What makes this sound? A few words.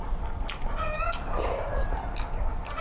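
chicken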